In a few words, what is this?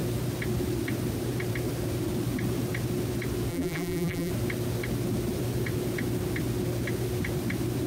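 phone keyboard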